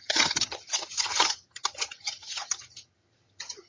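Football trading-card pack wrapper being torn open and crinkled by hand. A run of sharp crackles lasts about three seconds, followed by one short rustle near the end.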